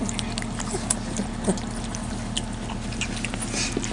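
Bullmastiff puppies eating wet puppy mush from a metal pan: many small irregular smacking and licking clicks over a faint steady hum.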